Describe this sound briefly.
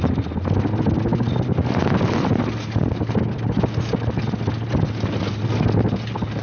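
4x4 off-road vehicle driving over a rough dirt track, heard from inside the cabin: the engine runs steadily under load over constant rattling and knocking from the bumpy surface.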